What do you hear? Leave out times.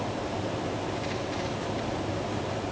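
Steady background hum and hiss of room noise, like a running ventilation fan, with a few faint clicks scattered through it.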